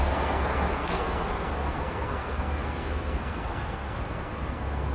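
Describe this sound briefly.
Broken pieces of a porcelain sink being knocked and handled on a concrete floor: scattered sharp strikes and ringing clinks.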